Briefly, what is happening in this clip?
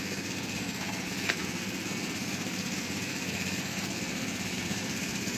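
Steady mechanical hum of workshop machinery running, with a constant low drone.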